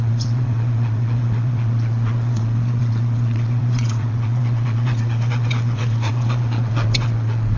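Entlebucher Mountain Dog panting, with a run of short slaps and splashes as it paws at water, picking up from about two seconds in. A steady low hum runs underneath throughout.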